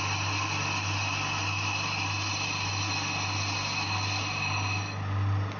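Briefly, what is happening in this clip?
FDT6000 brake disc lathe skimming a spinning brake disc: a steady motor hum under a high-pitched whine and hiss from the cutting tool working across the disc face.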